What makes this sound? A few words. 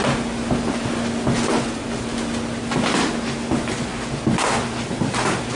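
footsteps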